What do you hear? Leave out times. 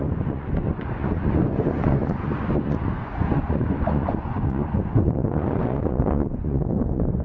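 Wind blowing across the microphone outdoors, an uneven noisy rush that swells and drops.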